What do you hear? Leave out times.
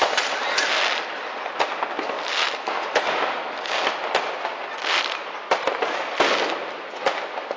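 Many fireworks and firecrackers going off at once in dense, overlapping bangs and crackles.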